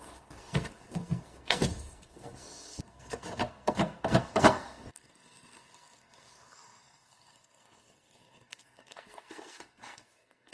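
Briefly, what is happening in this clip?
Rigid foam building panels being handled and test-fitted: irregular rubbing and scraping with a few light knocks. The sounds come in two clusters.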